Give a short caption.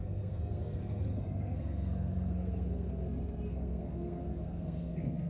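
Articulated city bus under way, heard from inside: a continuous low rumble.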